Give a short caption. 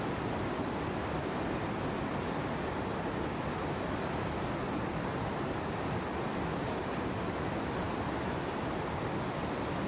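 Steady, even roar of ocean surf breaking on the reef, a constant hiss with no single wave crash standing out.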